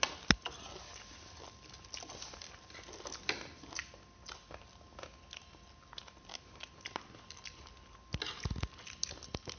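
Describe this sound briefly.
Spoons and forks clicking and scraping on plates, with chewing, as two people eat grilled pork sekuwa; the sharp clinks come at an irregular pace.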